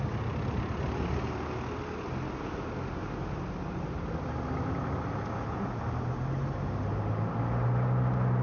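A vintage bus engine running, with road and traffic noise; the engine hum grows louder over the last couple of seconds.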